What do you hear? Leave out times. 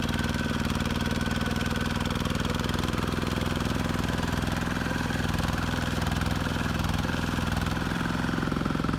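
Kubota two-wheel walking tractor's single-cylinder diesel engine running with a fast, even knock.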